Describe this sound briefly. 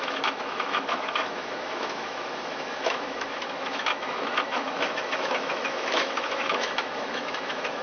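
Konica Minolta magicolor colour laser multifunction printer running a double-sided colour copy job. The document feeder draws the originals through and the print engine runs steadily, with a stream of irregular clicks and clatters from the paper handling.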